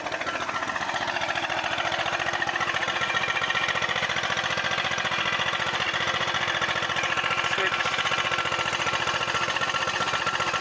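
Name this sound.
leaf blower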